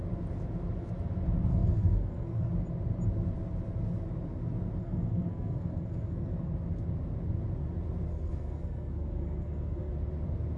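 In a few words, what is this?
car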